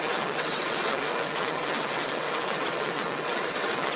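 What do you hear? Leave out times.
Standen Statesman potato harvester's separating rollers running: a dense, steady clatter of potatoes, clods and machinery rattling.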